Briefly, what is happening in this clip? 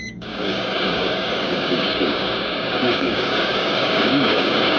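XHDATA D-109 shortwave receiver playing a weak international broadcast station under heavy static hiss, with a faint voice just audible beneath the noise.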